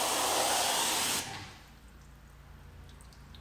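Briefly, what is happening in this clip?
Pressure washer spraying water onto a car in long steady runs.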